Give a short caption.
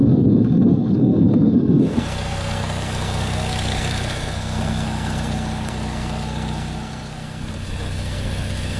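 Wind buffeting the microphone of a camera riding on an ascending high-altitude balloon payload.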